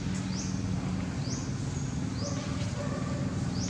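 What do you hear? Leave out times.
Forest ambience.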